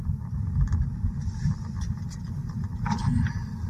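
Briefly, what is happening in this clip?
Steady low rumble of a car's engine and road noise heard inside the cabin while driving.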